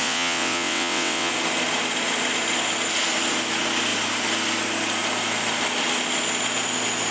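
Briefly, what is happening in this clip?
Plasser 09-32 CSM track tamping machine working.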